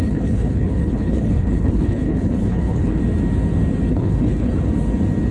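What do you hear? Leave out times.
Airbus A320neo jet engines and airflow heard from inside the passenger cabin during the climb after takeoff: a steady, loud, deep rumble with a faint high whine on top.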